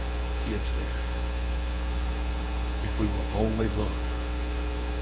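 Steady electrical mains hum with a stack of even buzzing overtones, carried in the audio feed at low level.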